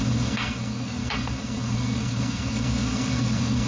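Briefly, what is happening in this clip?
Tomato-onion masala with paneer sizzling in a hot nonstick frying pan as it is stirred.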